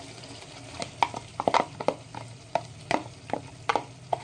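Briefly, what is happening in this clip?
Spiced curd going into onion-tomato masala frying in a kadhai, with a steady sizzle.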